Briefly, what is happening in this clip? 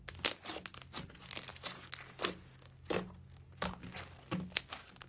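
Slime being stretched, folded and pressed by hand, giving sticky crackling pops and clicks in two busy bursts.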